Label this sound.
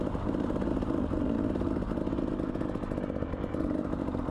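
dirt bike engine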